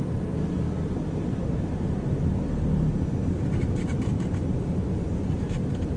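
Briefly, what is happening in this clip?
Low, steady rumble of a car's engine and tyres heard from inside the cabin as it drives slowly.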